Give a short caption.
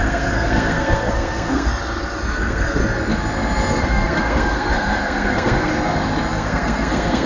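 A motor running steadily: an even low rumble with a cluster of steady tones, without a break.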